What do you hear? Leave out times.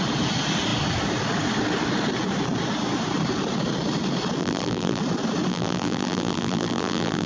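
Airbus A320 airliner's twin jet engines at takeoff thrust as it lifts off and climbs away.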